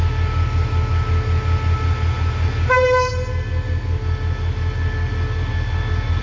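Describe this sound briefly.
State Railway of Thailand diesel-electric locomotive hauling a container freight train past, its engine giving a low, rapidly pulsing throb with steady whining tones above.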